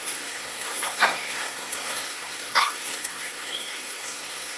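A dog giving two brief whines, about a second apart near the start and the middle.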